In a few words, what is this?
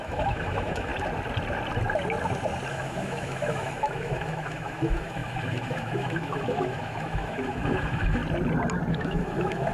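water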